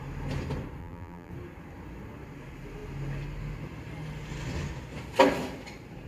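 Rear-loader garbage truck's engine running while its bin lifter raises and tips a wheelie bin into the hopper. About five seconds in there is one loud sharp clatter as the bin is tipped.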